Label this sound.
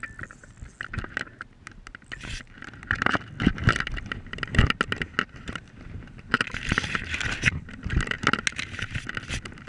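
fishing reel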